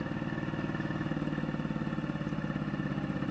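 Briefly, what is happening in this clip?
Single-cylinder diesel engine of a two-wheel walking tractor running steadily under load as it drags a trailer of rice sacks through deep, sticky mud.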